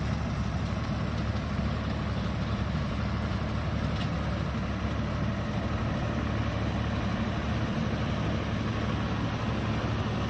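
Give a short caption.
Farm tractor's diesel engine running steadily under load, working a tractor-mounted reaper binder that is cutting wheat.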